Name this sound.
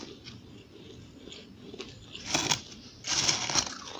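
ice chewing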